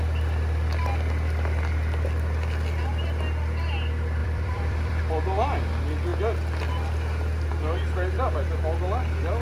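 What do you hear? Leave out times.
Jeep Wrangler JL engine running with a steady, unchanging low drone as the Jeep crawls slowly through mud, with indistinct voices now and then.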